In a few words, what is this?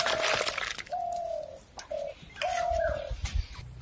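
dove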